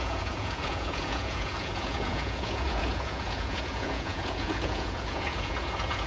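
Steady rush of moving, splashing water with a constant low hum underneath, with no break or change.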